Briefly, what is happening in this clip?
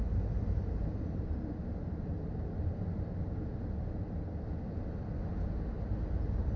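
Cab interior of a 2013 Scania R440 truck on the move.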